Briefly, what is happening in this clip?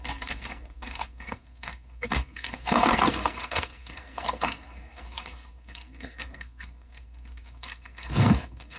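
Hands working at a sump pit's PVC discharge pipe, freeing the old float switch from its hose clamp and cord: scattered small clicks, scrapes and rustling.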